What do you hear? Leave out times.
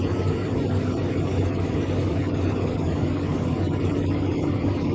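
An engine running steadily at constant speed: an even, low drone with a steady hum.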